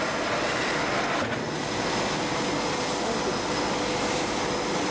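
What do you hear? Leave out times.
Rice husk fired steam boiler plant machinery running: a loud, steady mechanical din with a faint steady hum through it.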